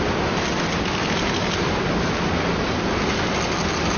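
Press photographers' camera shutters clicking in quick, scattered runs over a steady background hiss.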